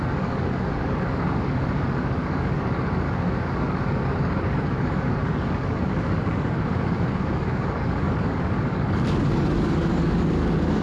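Go-kart engine running steadily, close to the onboard camera. About nine seconds in there is a short click and the engine gets louder.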